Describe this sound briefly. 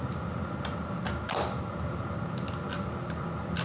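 Hands handling a small cardboard box.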